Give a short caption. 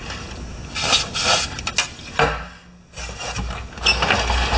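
Plastic gear and ratchet mechanism of a vintage Fisher-Price toy parking garage clicking and rattling as it is worked. The mechanism is being lubricated with spray lithium grease because it had got sticky.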